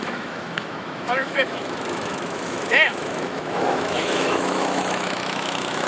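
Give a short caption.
Small go-kart engines buzzing steadily as several karts lap the track, one driving close past, with indistinct voices talking in the background.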